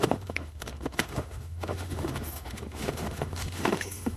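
Cardboard box and its paper insert and plastic wrapping being handled while unpacking a trimmer head: irregular rustles, crinkles and sharp taps and knocks.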